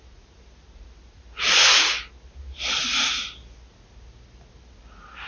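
A sleepy person breathing out heavily three times close to the microphone, like drowsy sighs. The first is the loudest, about two seconds in, and the last is softer, near the end.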